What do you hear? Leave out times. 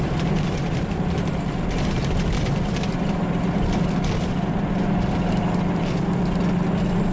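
Scania diesel engine of an Ikarus EAG E94 bus running while under way, a steady low hum heard from inside the passenger cabin.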